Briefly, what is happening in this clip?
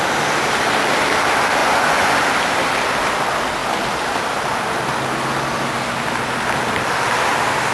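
Road traffic passing over a town bridge: car engines and tyres rising and fading as vehicles go by, over a steady wash of background noise.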